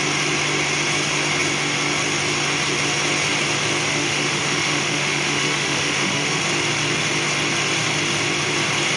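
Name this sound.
blender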